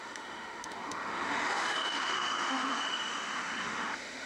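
A motor vehicle passing on the road beside a moving bicycle: its noise swells to a peak about one and a half seconds in and then fades, with a steady high whine over it. The sound cuts off suddenly about four seconds in.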